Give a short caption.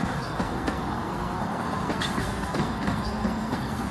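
Freight train of tank cars rolling past: a steady rumble of steel wheels on the rails with scattered light clicks.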